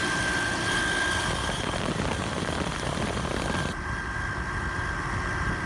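Ram 2500's 6.7 L Cummins turbo-diesel idling, with a steady high-pitched whine from the alternator, the sound of a failing alternator that is due for replacement.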